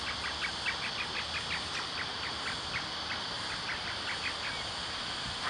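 A bird calling in a quick series of short, high chirps, about four or five a second, that stops about four and a half seconds in, then one more short call near the end. Over a steady high background hiss of outdoor ambience.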